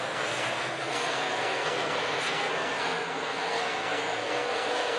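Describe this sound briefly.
A pack of USRA A-Modified dirt-track race cars running laps, their V8 engines rising and falling in pitch as they power through the turns.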